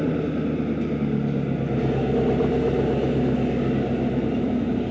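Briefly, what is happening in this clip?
Diesel multiple-unit local train's diesel engine running loud with a steady low drone.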